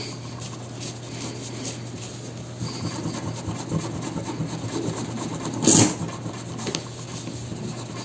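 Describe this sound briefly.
A soft eraser rubbing on a silver 5-franc Semeuse coin, a faint steady scratching as the tarnish is rubbed off.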